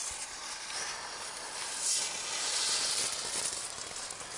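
Aircraft-carrier novelty firework boat hissing steadily as it burns on the water, with a brief louder burst about two seconds in.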